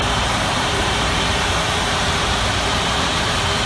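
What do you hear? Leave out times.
Airbus A330-343's Rolls-Royce Trent 700 turbofans running at taxi power: a loud, steady rush with a high whine.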